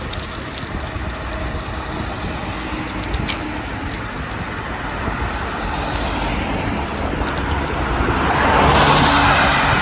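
Street traffic of passing cars heard from a bicycle, over a low rumble of wind on the phone's microphone. One car passes close about eight and a half seconds in, its tyre and engine noise swelling and then fading.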